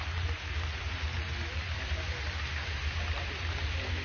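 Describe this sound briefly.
Model freight train rolling past on layout track: a steady rushing noise of its wheels on the rails, over a steady low hum.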